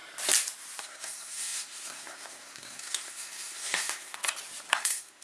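Glossy paper pages of a trading-card game guide booklet being turned and handled, rustling and crinkling, with a louder rustle about half a second in.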